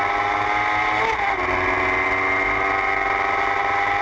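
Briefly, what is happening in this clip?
2009 Kawasaki ZX-6R's inline-four engine at speed on track.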